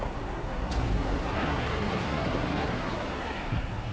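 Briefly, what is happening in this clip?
Sea waves breaking and washing up the beach, with wind buffeting the microphone.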